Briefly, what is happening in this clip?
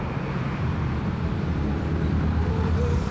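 Busy street traffic close up: motorcycle engines and a city bus's engine running, with tyre and road noise.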